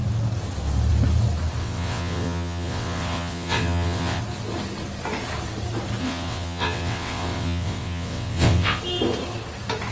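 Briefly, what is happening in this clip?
Spatula stirring cooked pumpkin curry in a stainless steel pot.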